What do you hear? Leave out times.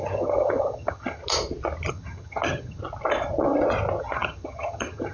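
Close-miked chewing and wet mouth sounds of a person eating rice and chicken curry, with many small sharp clicks. Squishing as fingers mix soft rice and curry on a steel plate.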